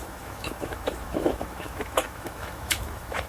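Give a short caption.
A person chewing spicy tteokbokki: chewy rice cakes and glass noodles, with many short sharp mouth clicks and smacks.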